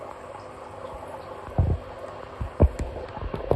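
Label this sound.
camera handling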